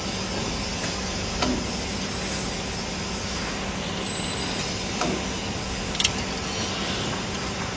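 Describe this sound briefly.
3D wire bending machine running: a steady low mechanical hum, with a few short sharp clicks as the bending head feeds and bends the steel wire.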